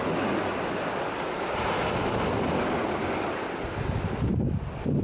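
Small sea waves washing up and drawing back over a pebble and shingle beach, swelling about two seconds in. Wind buffets the microphone with low rumbles near the end.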